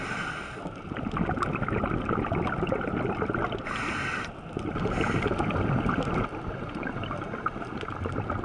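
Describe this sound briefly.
Underwater scuba breathing through a regulator.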